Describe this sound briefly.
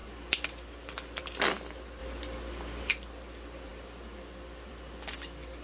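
Scattered light clicks and clinks of a small metal RC car wheel hub being handled and worked on its axle.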